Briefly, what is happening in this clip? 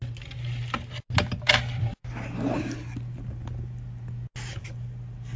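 Handling noises from nail supplies: long acrylic nails clicking on a plastic glitter palette.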